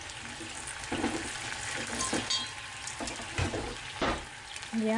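Whole garlic cloves bubbling in a pan on the stove, a steady sizzle with a few sharp clicks, two of them about three and a half seconds in.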